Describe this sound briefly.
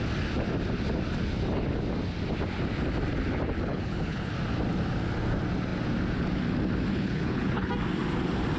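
Typhoon wind buffeting the microphone as a bicycle rides a rain-soaked road: a steady, loud rumble mixed with the hiss of tyres on wet tarmac.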